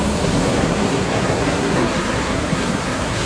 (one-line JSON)
{"title": "Daren Township, Taitung County - Sound of the waves", "date": "2014-09-05 14:18:00", "description": "Sound of the waves, Circular stone coast\nZoom H6 XY + Rode NT4", "latitude": "22.29", "longitude": "120.89", "altitude": "1", "timezone": "Asia/Taipei"}